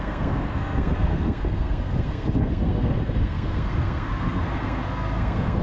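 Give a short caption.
Motorcycle riding along a street: the engine runs under way, mixed with steady, heavy wind noise buffeting the microphone.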